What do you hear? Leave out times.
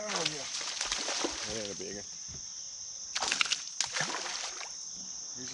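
Steady high-pitched chirring of an insect chorus, with scattered short clicks and knocks of fishing gear.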